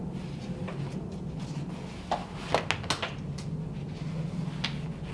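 Fabric boxing hand wrap being pulled and wound around the hand: quiet rustling with a cluster of short, sharp swishes a little past halfway and one more near the end, over a steady low hum.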